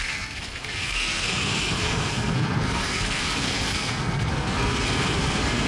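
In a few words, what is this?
skis on snow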